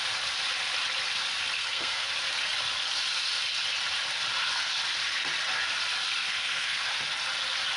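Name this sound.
frying food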